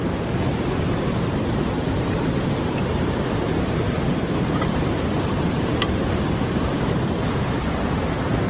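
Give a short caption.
Steady rush of a river tumbling over a small white-water cascade.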